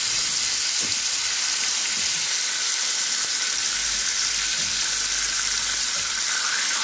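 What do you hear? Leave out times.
Marinated chicken breasts sizzling steadily as they fry in oil in a shallow pan on a low flame.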